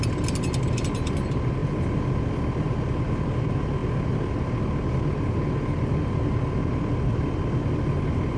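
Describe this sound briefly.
Fire apparatus running steadily with a low rumble and a constant whine.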